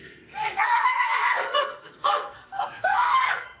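Women laughing hard, in several bursts that begin about half a second in.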